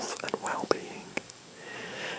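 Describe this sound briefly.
A man whispering, reading aloud in short phrases with brief pauses and crisp clicks and hisses between words.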